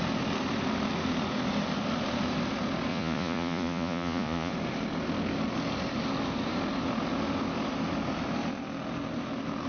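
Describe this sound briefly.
Small engines of several caged champ karts running at racing speed.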